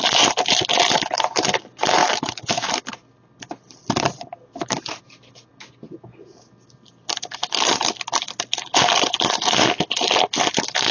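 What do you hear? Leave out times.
Foil wrappers of Certified Cuts football card packs crinkling and tearing as they are handled and torn open, in about five spells of rustling with short pauses between them.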